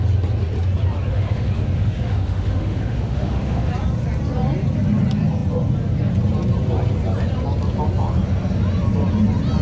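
Crowd chatter, many voices blending, over a steady low rumble.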